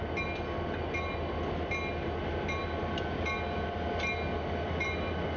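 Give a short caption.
Diesel-hauled train running, the low engine drone growing steadily louder, with regular clicking of wheels over rail joints and a high steady wheel squeal.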